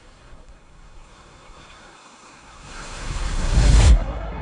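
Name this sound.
road traffic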